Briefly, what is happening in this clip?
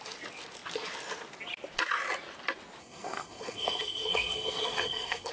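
Knife scraping and slicing through bhetki (barramundi) fillets against a stone slab.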